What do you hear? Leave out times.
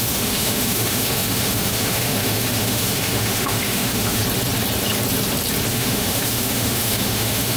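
Kitchen tap running steadily into a sink as jalapeño peppers are rinsed out under it.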